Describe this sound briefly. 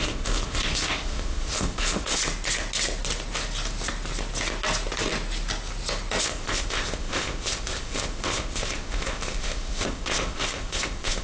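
A deck of oracle cards being shuffled by hand: a continuous run of quick, soft flicks as the cards slide against each other.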